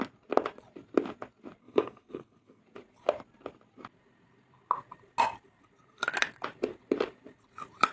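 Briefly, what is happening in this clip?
A person biting and chewing hard, dry chunks of edible earth (baked clay or shale) close to a clip-on microphone: runs of sharp crunches, with short pauses between bites.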